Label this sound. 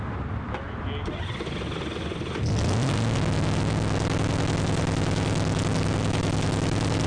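dragster engine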